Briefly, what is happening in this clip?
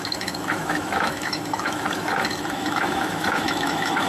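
Keurig 2.0 coffee brewer mid-brew.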